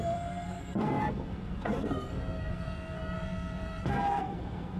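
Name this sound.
hydraulic pump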